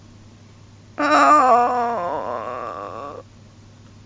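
A person's drawn-out, wavering whine of dismay, about two seconds long, starting a little over a second in.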